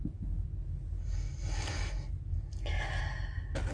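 A woman breathing heavily: two long sighing breaths about a second each, over a steady low hum.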